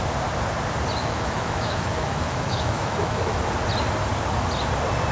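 Steady low outdoor rumble, with a small bird's short high chirp repeating at uneven intervals, about once a second.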